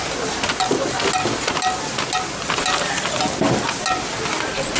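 Steel tongs clicking and clinking against a cast-iron cake mold as baked cakes are picked out: a dozen or so irregular sharp metallic clicks, some with a short ring, and a couple of duller knocks.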